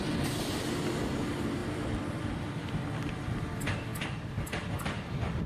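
A locomotive running on the line, unseen: a steady rumble, with wheel clicks over rail joints starting about three and a half seconds in, roughly three a second.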